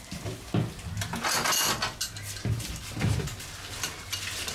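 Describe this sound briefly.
Metal hand tools clinking and clanking as wrenches are picked up and handled.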